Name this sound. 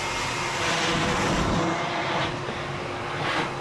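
bee vacuum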